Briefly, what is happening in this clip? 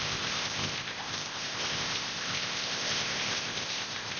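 Hail and rain pelting a wet paved path: a dense, steady patter of countless small impacts.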